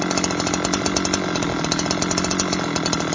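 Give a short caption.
Perla barb 70cc two-stroke chainsaw cutting a log.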